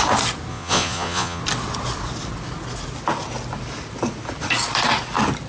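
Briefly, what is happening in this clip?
Patterned paper being folded and creased by hand on a plastic scoring board.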